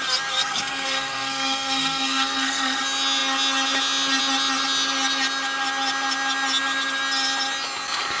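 Electric nail drill with a corn-shaped bit running at a steady pitch, filing the old gel coating off a fingernail. The hum stops shortly before the end.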